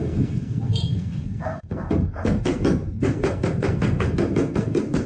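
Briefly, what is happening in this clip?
Rubber mallet tapping a large ceramic floor tile down into its wet mortar bed to seat and level it.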